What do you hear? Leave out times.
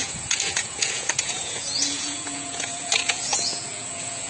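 Insects trilling steadily at a high pitch, with scattered sharp clicks and rustles of hands working in grass and a few short chirps.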